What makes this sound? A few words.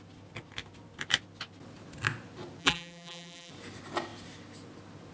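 metal rings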